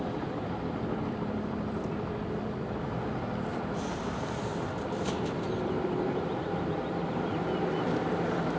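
Steady engine drone with a low, even hum, slowly growing a little louder.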